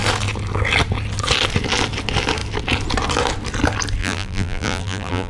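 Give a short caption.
Biting into crispy-battered Popeyes fried chicken dipped in cheese sauce.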